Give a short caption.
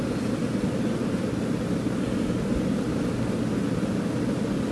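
Steady low background hum with no distinct events: room tone.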